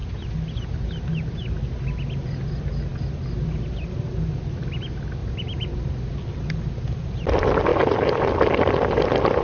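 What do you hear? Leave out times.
A flock of ducklings peeping, many short high calls overlapping without pause.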